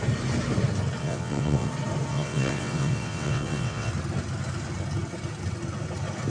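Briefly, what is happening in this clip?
A motorized tricycle's engine runs with road noise while riding along a town street, heard from inside the sidecar.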